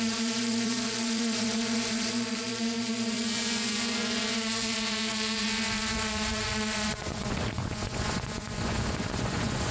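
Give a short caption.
Hexacopter drone's electric motors and propellers humming steadily at a fixed pitch, heard close up from the camera on the craft.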